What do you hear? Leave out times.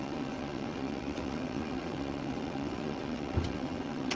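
Steady drone inside a Boeing 737 cockpit on the ground, the aircraft's running systems and air conditioning humming evenly.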